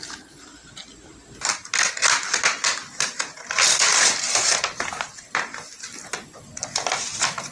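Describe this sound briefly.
Clear plastic wrapping crinkling in irregular bursts as a child handles and pulls at it.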